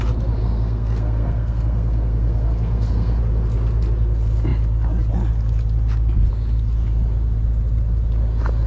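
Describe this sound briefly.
A steady low rumble with scattered light clicks and knocks of cardboard boxes being picked up and handled.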